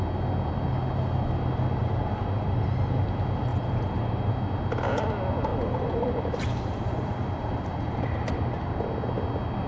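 Steady low hum and wind-like noise on a small fishing boat on open water, with a few sharp clicks and knocks in the second half.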